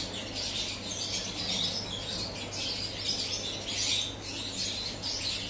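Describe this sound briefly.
Many small birds chirping at once in a continuous, dense chatter, over a steady low hum.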